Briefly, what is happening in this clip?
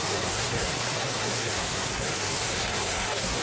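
Floodwater rushing across a wide gravel wadi in a flash flood: a loud, steady rush of noise with uneven low rumbling underneath.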